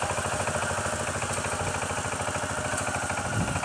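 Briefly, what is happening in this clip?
Kamco walk-behind power tiller's single-cylinder diesel engine running steadily as its rotary tiller works through flooded paddy mud.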